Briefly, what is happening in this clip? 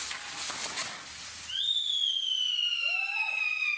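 Fireworks bull (torito) burning: a dense hiss of spark fountains with fast crackling.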